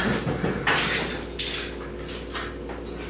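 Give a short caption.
Dishes clattering as cat food bowls are handled and set out on a table, in a few short bursts early on.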